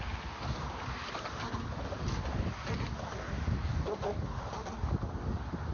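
Wind buffeting the microphone in uneven gusts, over the rush of traffic passing on the Golden Gate Bridge roadway.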